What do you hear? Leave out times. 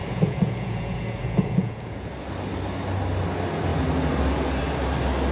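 A passenger train passing below on the main line, its wheels clattering rhythmically over the rail joints and points with a heavy low rumble.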